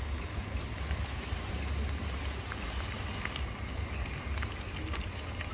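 Wind buffeting the microphone in a steady, wavering low rumble, with scattered faint light ticks over it.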